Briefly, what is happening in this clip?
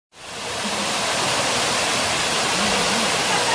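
Waterfall plunging into a pool.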